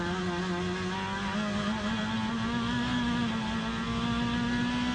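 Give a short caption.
Procar 2000 touring car's racing engine heard from inside the cockpit, running hard at high revs.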